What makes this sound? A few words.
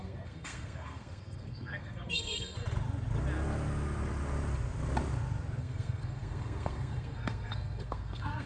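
tennis ball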